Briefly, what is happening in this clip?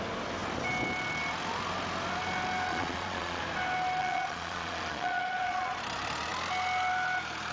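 Diesel engine of an XCMG WZ30-25 backhoe loader running as the machine is driven and worked, its pitch rising and falling.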